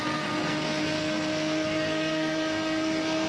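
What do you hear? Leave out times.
Aston Martin DBR9's V12 race engine running hard on track.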